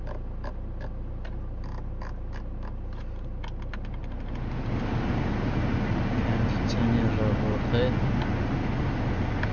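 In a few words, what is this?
car blower fan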